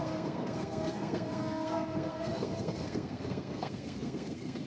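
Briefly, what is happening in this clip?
Train two-tone horn sounding again and again.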